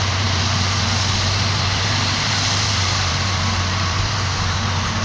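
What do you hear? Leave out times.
An engine running steadily, a constant low hum over an even hiss, with no change in speed.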